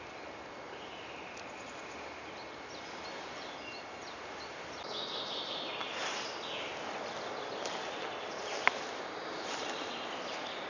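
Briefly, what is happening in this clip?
Forest ambience.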